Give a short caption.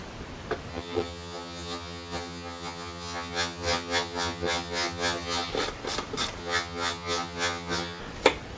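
Plastic engine-bay trim panel being pressed and clipped back into place: scattered clicks and knocks.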